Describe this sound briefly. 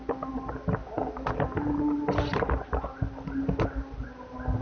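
Irregular crackling and rustling in dry undergrowth, scattered clicks of leaves and twigs being brushed and stepped on, with a few louder snaps. Faint steady tones sit underneath.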